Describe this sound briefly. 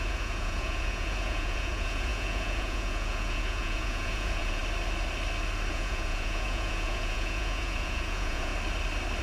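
Steady engine and propeller noise of an aircraft in flight: a heavy low rumble under several high, steady whining tones, unchanging throughout.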